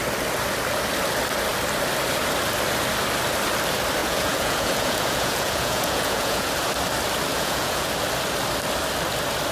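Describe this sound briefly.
Fast-flowing flash floodwater rushing in a steady roar-less hiss.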